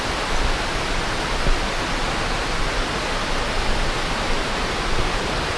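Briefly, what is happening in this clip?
Steady rush of flowing water from an irrigation channel.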